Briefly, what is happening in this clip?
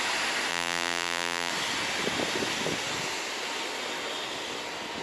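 Mercedes-Benz Arocs 3645 tridem tank truck driving away on a gravel road while spraying water from its rear spray bar: a steady rushing noise that slowly fades as it pulls away, with a few short crackles of gravel.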